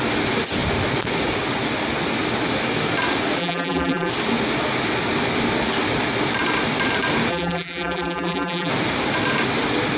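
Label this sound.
paper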